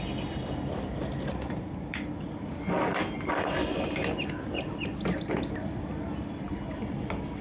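Sharp plastic clicks and knocks as a two-pin mains plug is handled and pushed into a socket board, the loudest cluster about two and a half seconds in, with a few single clicks after it over a steady background hum.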